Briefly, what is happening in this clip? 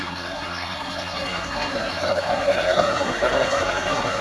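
Massey Ferguson 385 tractor's four-cylinder diesel engine running steadily as it pulls a laser land-leveller blade through loose soil.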